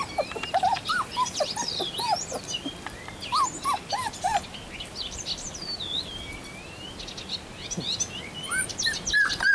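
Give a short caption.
Four-and-a-half-week-old puppies yipping in short high-pitched calls as they play-fight.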